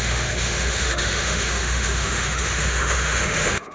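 Foamy industrial wastewater gushing through a concrete drain channel: a steady rushing with a strong low rumble. It cuts off abruptly just before the end.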